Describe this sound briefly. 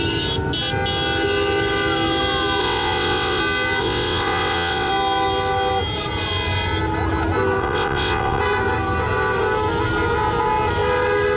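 Many vehicle horns sounding together and held on.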